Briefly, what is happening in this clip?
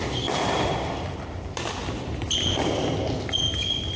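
Badminton rackets striking a shuttlecock in a rally.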